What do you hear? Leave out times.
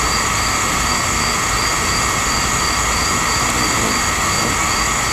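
Steady chorus of insects chirring in the woods, several high-pitched tones held together, one of them pulsing at an even rate.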